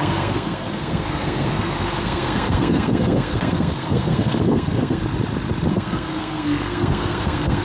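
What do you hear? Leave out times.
JCB 3DX backhoe loader's diesel engine running while the backhoe digs in a riverbed, with water rushing around the machine.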